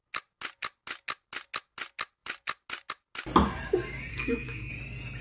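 A quick run of evenly spaced clicks, about five a second, over dead silence, then a man and a woman laughing loudly from a little past halfway.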